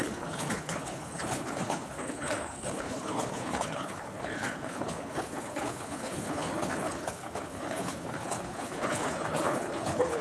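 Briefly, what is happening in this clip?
Miniature-railway passenger coaches rolling slowly past on the track, a steady rumble of wheels on rails with many irregular clicks and knocks.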